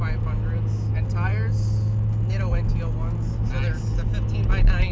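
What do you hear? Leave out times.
Steady low drone of the turbocharged 1995 Mazda Miata's 1.8-litre four-cylinder and its road noise while cruising.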